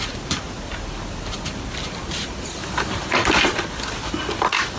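Handling noise: sharp clicks and light clatter, a cluster about three seconds in and another about a second later, as the rebreather's scrubber canister is lifted and fitted into the backpack frame.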